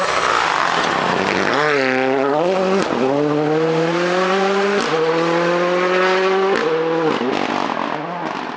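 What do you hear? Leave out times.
Rally cars at full throttle, one after another, the engine note climbing through each gear and dropping sharply at every gear change. Three runs are heard.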